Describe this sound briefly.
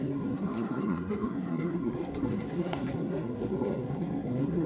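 Airbus A330-300 touching down and rolling out, heard from inside the cabin.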